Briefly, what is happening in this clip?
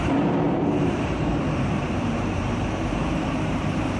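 Heavy diesel engines running steadily inside a ferry's enclosed vehicle deck, a constant low drone with no break.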